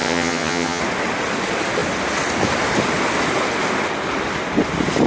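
Sea water washing against a rocky breakwater, a steady rush, with wind on the microphone. A few brief bumps near the end.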